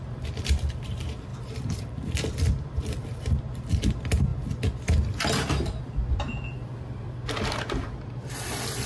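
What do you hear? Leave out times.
A spoon scrapes the scales off a goatfish over a stainless-steel sink, making irregular scratchy clicks and taps throughout.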